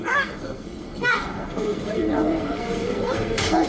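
A toddler's two short, high-pitched squeals, one just after the start and one about a second later, over a low murmur of distant voices. A sharp knock comes near the end.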